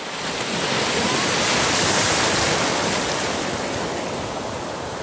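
Ocean surf breaking and washing through the shallows, a steady rush that swells to its loudest about two seconds in and then slowly eases.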